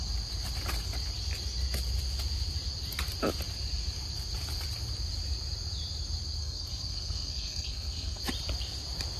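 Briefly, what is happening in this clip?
Insects droning in a steady high-pitched chorus, with scattered small clicks and rustles and a low rumble underneath.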